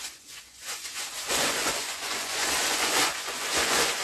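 Thin black plastic bag crinkling and rustling as it is pulled out and handled, starting about one and a half seconds in.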